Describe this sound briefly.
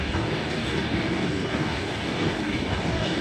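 Indian Railways goods train of BCN covered wagons rolling past: a steady rumble and clatter of steel wheels running over the rails.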